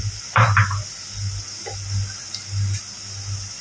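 A spoon knocks twice against the cooking pot near the start as ground masala paste is scraped in, over a faint, steady sizzle of the onion-masala frying in the pan.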